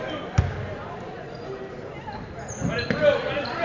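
A basketball bounces once on a hardwood gym floor about half a second in, over a murmur of spectators' voices in the gym.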